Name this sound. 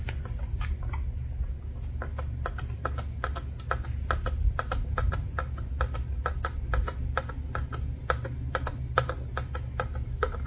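screwdriver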